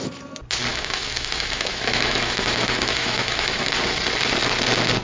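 Stick welding arc from a VEVOR MIG-130 3-in-1 welder at 105 amps with a 6013 electrode: after a few faint ticks, the arc strikes about half a second in and crackles steadily with a low hum under it for about four and a half seconds, then cuts off. It is a sustained arc laying a bead.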